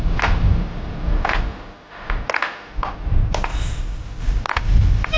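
Sharp hand claps and finger snaps keeping time for a dance, about one a second at first and coming closer together later, over a low rumble.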